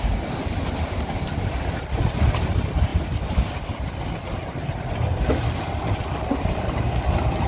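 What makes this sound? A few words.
motorboat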